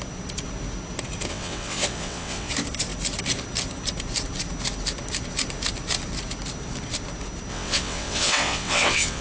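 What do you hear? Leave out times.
Hand work on wiring at screw terminal blocks: many scattered sharp clicks and snaps with small handling noises, as wires are stripped and pushed into the terminals, with a few louder bunches of snaps.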